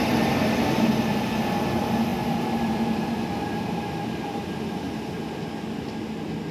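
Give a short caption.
Passenger train 53064 running through the station.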